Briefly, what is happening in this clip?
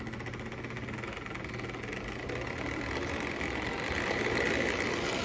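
Lionel prewar 226E O gauge steam locomotive and its freight cars running on three-rail tinplate track.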